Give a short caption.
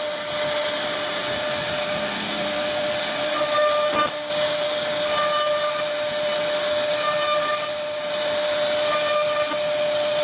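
CNC router spindle running at high speed while its bit carves a wooden door panel: a steady high whine over the hiss of the bit cutting wood.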